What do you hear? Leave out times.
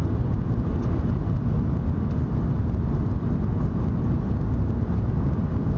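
Steady rumble and rush of an N700 series Shinkansen running, heard from inside the passenger cabin.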